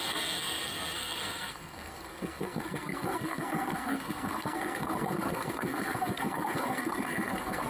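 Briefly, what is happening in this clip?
Scuba diver breathing through a regulator underwater.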